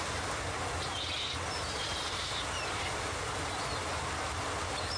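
Steady low rumble and rushing noise of a ferry under way, heard from its open deck: engine drone mixed with wind and the churning wake. A few faint high chirps come between about one and three seconds in.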